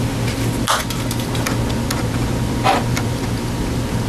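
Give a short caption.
Several separate sharp clicks and taps of small objects being handled: the wooden vaporizer box with its sliding acrylic lid and a small glass herb jar.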